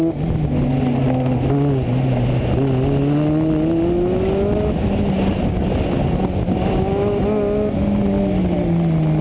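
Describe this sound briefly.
Engine of an open-top roadster driven hard on a cone course, heard from the cockpit. The revs climb and fall again and again as the car accelerates and slows through the turns.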